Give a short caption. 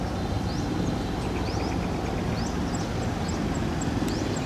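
Several tractors running at working speed while towing small round straw balers, a steady mixed engine and baler drone.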